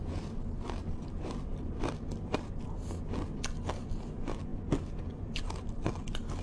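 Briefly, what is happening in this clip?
Refrozen shaved ice being bitten and chewed, picked up close by a clip-on microphone: dense, steady crunching and crackling.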